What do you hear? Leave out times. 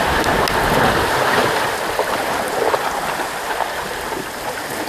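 Calm sea washing and lapping against shore rocks, a steady soft wash with small irregular swells.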